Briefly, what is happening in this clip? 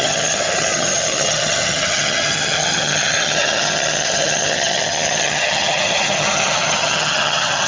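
Turbine engine and rotors of a large radio-controlled scale Lama helicopter running in flight: a steady, loud high whine with rotor noise.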